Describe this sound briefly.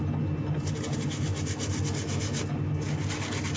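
Small brush scrubbing a wet mobile phone circuit board with thinner to clean off corrosion deposits from water damage, faint, in three runs of quick strokes.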